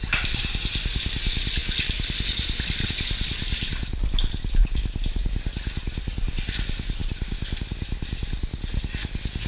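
Tap water running into a stainless steel sink, turned on about half a second in and loudest for the next few seconds, then more uneven. A steady low hum runs underneath.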